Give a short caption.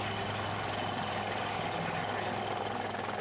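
HAL Dhruv twin-engine helicopter running with its main rotor turning, a steady deep rotor beat under a high turbine whine. It lifts off into a low hover.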